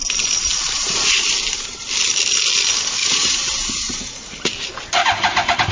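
A stream of small plastic airsoft BBs pouring with a hissing rattle into a metal motorcycle silencer for about four seconds. Near the end, the Yamaha R1's engine is cranked by the starter in quick even pulses.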